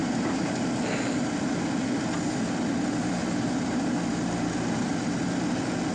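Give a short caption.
JCB backhoe loader's diesel engine running steadily as the backhoe arm works the drain.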